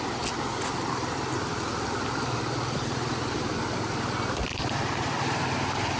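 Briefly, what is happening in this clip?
Steady rush of flowing water from a stream or waterfall.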